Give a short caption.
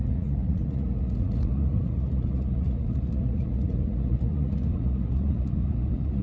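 Cabin noise of an Airbus A321 on final approach: a steady loud rumble of jet engines and airflow.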